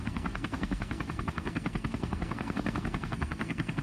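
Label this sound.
drone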